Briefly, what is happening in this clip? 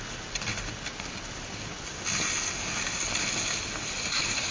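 Two loaded ice-fishing sleds dragged over crusted snow close by.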